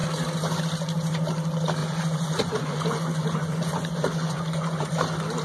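A boat's steady low hum, with water lapping against the hull and a few light knocks.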